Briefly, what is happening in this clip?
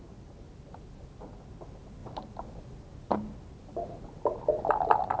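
Backgammon checkers and dice clicking on the board during play.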